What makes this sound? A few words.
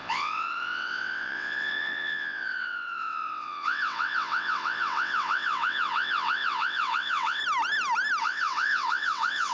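fire engine siren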